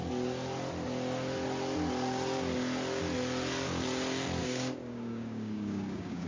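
Car engine held at high revs during a burnout, its tyres spinning and screeching in a continuous hiss. A little after halfway the tyre noise cuts off suddenly and the engine revs fall away.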